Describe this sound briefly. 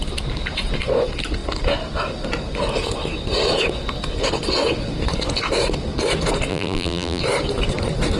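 A person eating noodle soup: chewing and wet mouth smacks and clicks throughout.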